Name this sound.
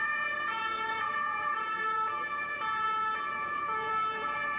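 siren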